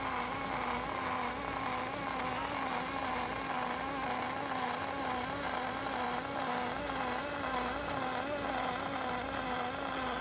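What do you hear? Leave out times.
A loud, steady rushing noise with a low rumble.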